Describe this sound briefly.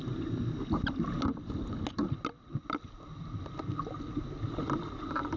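Underwater recording.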